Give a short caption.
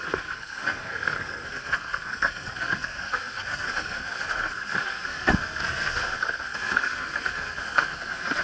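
Water rushing and sloshing against a windsurf board's hull as it planes across choppy water, a steady hiss with low rumbling swells and a few sharp knocks from the board slapping the chop.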